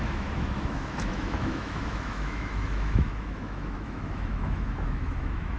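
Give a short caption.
Road traffic.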